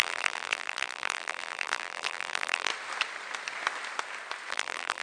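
Audience applauding: many people clapping together, with single claps close by standing out sharply.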